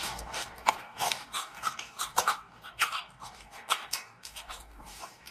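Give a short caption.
Close-miked crunching and chewing of crispy battered fried chicken, the crust cracking in many sharp, irregular crunches.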